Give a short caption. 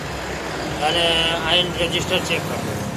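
Voices speaking in two short stretches over a steady background of road vehicle noise.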